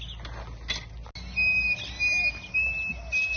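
Four clear whistled notes at the same high pitch, each about half a second long, starting about a second in, over a low steady outdoor rumble.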